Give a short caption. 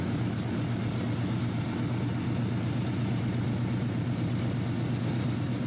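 The 18-cylinder Pratt & Whitney R-2800 Double Wasp radial engine of a Republic P-47D Thunderbolt idles steadily with its propeller turning, the aircraft standing still on its chocks.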